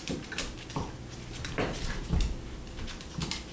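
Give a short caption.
A Doberman pinscher puppy and a small scotchipoo puppy play-fighting: irregular scuffling, bumps and claws clicking and pattering on a hardwood floor.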